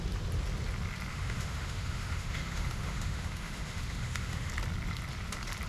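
Wood campfire crackling, with scattered sharp pops, over a low steady rumble.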